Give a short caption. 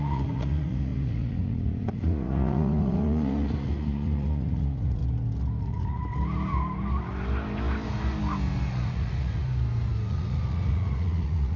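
Third-generation Pontiac Firebird driven hard through an autocross course: the engine revs climb and drop several times, with the tires squealing in the corners.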